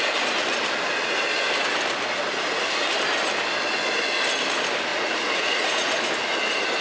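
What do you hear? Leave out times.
Freight cars of a Florida East Coast Railway intermodal train rolling steadily past: wheels clatter over rail joints, and flanges squeal in wavering high tones.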